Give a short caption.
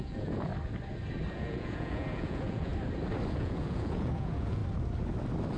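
Wind buffeting the microphone of a camera moving along a city street with a bicycle, with a low road rumble underneath.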